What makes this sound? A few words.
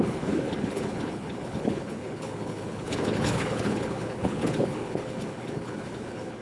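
car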